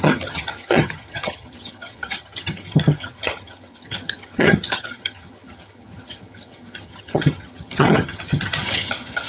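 A spline roller pressing rubber spline into a plastic screen track, with irregular knocks and clicks as the roller and hands work the screen against the frame.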